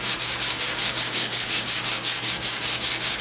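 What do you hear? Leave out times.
Hand sanding block with sandpaper rubbed back and forth in quick, even strokes over body filler on a car's steel rear dog leg panel, shaping the filler.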